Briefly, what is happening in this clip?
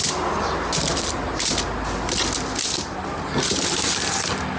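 Hairdressing scissors snipping through hair: a dozen or so short, sharp snips at an irregular pace, over a steady low hum.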